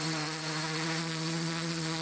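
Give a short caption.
Quadrotor's electric motors and propellers running with a steady hum, heard from the camera mounted on the craft.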